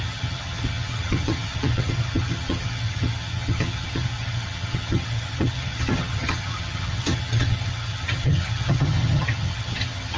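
A steady low hum with faint, irregular light ticks, and one louder thump about eight and a half seconds in.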